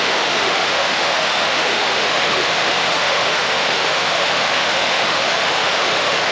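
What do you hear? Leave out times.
Small waterfall cascading over mossy rock into a pool.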